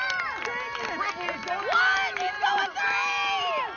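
Spectators at a baseball game shouting and cheering, several voices overlapping in long yells that rise and fall in pitch.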